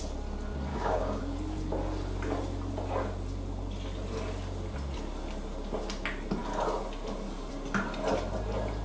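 A pot of thick tomato stew with meat being stirred with a plastic spatula: wet stirring sounds and scattered scrapes and knocks of the spatula against the pot, over a steady low hum.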